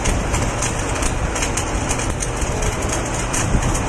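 Electric arc welding on a large spiral pipe: a steady crackling hiss with irregular sharp pops.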